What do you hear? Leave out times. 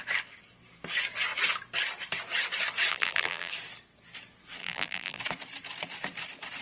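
Metal spoon stirring quickly in a plastic mixing bowl, rapid scraping and clattering strokes against the bowl's sides and bottom as pudding mix is beaten into milk to break up lumps. The strokes come in runs.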